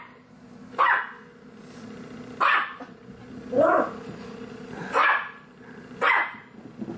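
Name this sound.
dog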